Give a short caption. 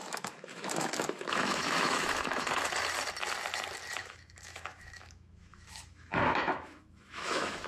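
Dried beans being poured into a bag.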